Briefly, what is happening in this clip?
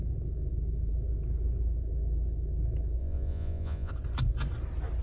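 Keys jangling on the ring and clicking in the ignition of a 2016 Volkswagen Jetta.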